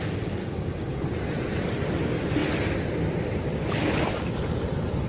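Strong river current rushing steadily, with wind buffeting the microphone in a low rumble that swells briefly a couple of times.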